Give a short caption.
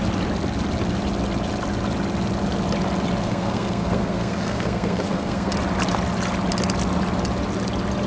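A canoe's electric trolling motors run with a steady low hum while towing, over the wash and trickle of lake water along the hull.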